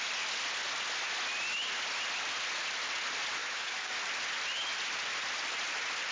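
Studio audience applauding steadily, with two short rising calls heard over the clapping about one and a half and four and a half seconds in.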